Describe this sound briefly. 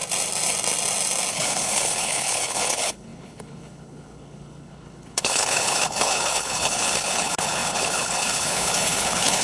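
Angle grinder running.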